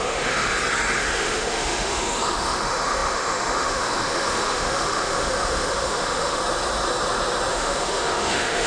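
Hair dryer with a diffuser attachment running steadily, its tone shifting slightly as it is moved around the hair.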